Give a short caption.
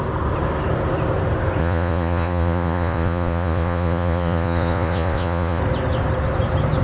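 Small birds chirping in short high notes over a steady low drone, like an engine running at a distance.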